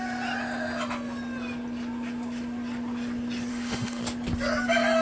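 Chickens clucking, and a rooster starting a long crow near the end, over a steady low hum. A few knocks come about three and a half seconds in.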